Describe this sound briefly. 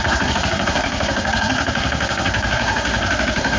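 Steeltrac 18 hp mini tractor engine running steadily with an even, rapid beat while the tractor pulls a rear-mounted tillage implement through the soil under load.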